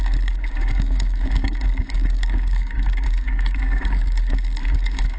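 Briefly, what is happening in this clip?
Mountain bike riding a rough dirt and gravel trail, heard through the camera mounted on it: a steady rumble and rattle of tyres and vibration over the ground, mixed with wind on the microphone.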